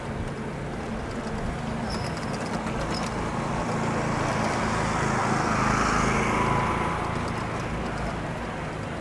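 Steady rolling noise of a bicycle ride on a paved trail, tyre and wind noise on the microphone, swelling for a few seconds in the middle.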